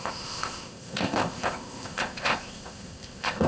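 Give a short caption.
Hard plastic clicks and clacks from the knobs, rollers and flaps of a Fisher-Price activity cube being worked by hand. They come as a few separate knocks.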